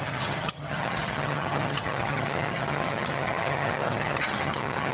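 Machinery running steadily with light crackling and scattered ticks.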